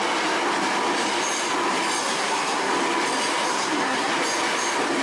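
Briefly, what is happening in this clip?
KRL Commuter Line electric multiple-unit train passing over a level crossing at speed.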